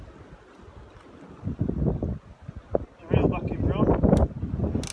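Fishing reel being handled and wound on a rod in a rod rest, a mechanical ratcheting sound in bursts starting about one and a half seconds in and loudest about three and a half to four and a half seconds in.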